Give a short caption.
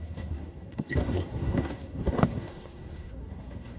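Eskimo FatFish pop-up hub tent being collapsed, with a few sharp knocks and snaps as its walls and hubs are pushed in.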